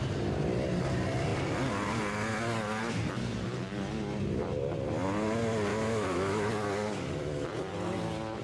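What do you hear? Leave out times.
Several sidecarcross racing outfits' engines revving hard, the pitch climbing and dropping again and again as they accelerate, shift and back off around the motocross track. More than one engine is heard at once.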